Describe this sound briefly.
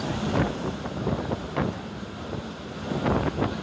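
Abu Qir suburban train running, heard from inside a carriage: a steady rumble broken by irregular clatters and knocks from the wheels and car body, with wind noise over it.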